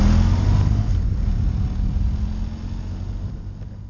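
Benelli TRK 502 X's parallel-twin engine running as the motorcycle rides along the road, with a noisy rush over it, fading out steadily toward the end.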